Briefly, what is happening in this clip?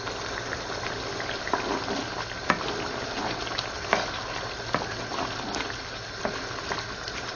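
Wooden spoon stirring curry chicken wings in a thick gravy in a nonstick pan, with scattered knocks and scrapes of the spoon against the pan over a steady bubbling hiss from the hot sauce.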